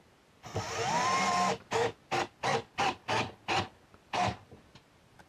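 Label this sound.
cordless drill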